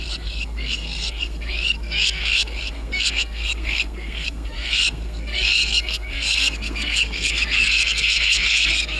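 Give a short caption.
A flock of birds calling continuously.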